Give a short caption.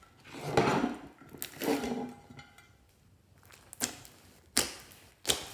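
Hands squeezing and kneading a large lump of glossy slime mixed with small foam beads: irregular wet squelches, small pops and crackles.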